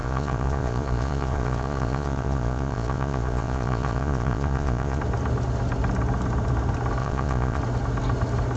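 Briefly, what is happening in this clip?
Magpie Daedalus spinning wheel running at a steady speed.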